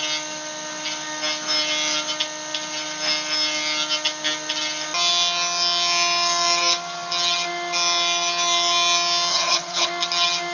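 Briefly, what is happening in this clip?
Electric power tool motor running in several short stretches.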